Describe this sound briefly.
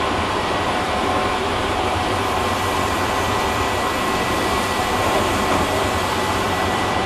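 Interior running sound of a Tobu 6050-series electric train, heard in a motor car near the cab: a steady rumble with the even whine of the TM-63 traction motors and gearing, and the car's air conditioning running.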